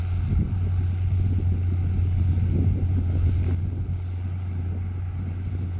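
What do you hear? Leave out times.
New Holland T6.130 tractor's diesel engine running steadily under load while pulling a 24-disc Baldan offset harrow through the soil.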